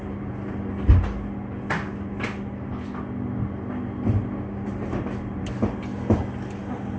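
A steady low hum with a few short knocks and thumps over it, the loudest a deep thump about a second in.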